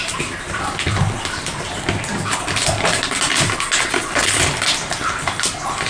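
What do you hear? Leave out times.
Clear vinyl transfer tape and a vinyl sheet handled by hand.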